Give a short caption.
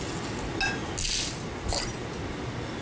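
Scattered light clinks and taps of a utensil against a bowl and a foil-lined baking tray, with brief soft rustles between, as cookies are dipped in icing and set down.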